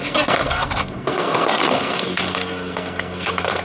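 Skateboard deck and wheels hitting concrete again and again: sharp pops, clacks and landings from street-trick attempts off a broken slab. A low steady hum comes in about halfway through.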